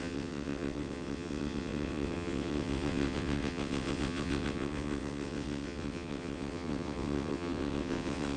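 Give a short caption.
Double-stack intermodal freight cars rolling past at steady speed: a continuous heavy rumble of steel wheels on rail, with clickety-clack over rail joints and faint high wheel squeal.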